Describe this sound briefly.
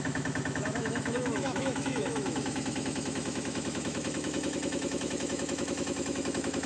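Motorboat engine running steadily with a rapid, even chugging.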